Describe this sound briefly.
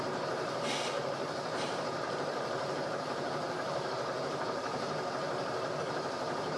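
Milling machine running with a steady hum.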